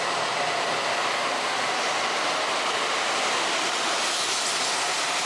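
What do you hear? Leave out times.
JR Central N700S Series Shinkansen accelerating away from the platform, its cars passing close by: a loud, steady rush of wheels and air with a faint whine running through it.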